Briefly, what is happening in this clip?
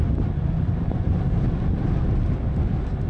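Wind buffeting the microphone on a moving e-bike: a loud, steady low rumble.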